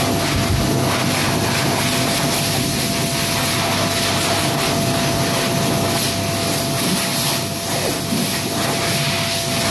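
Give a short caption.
PHS Airstream Vitesse hand dryer blowing at full speed with a hand under it: a loud, steady rush of air over a constant motor whine.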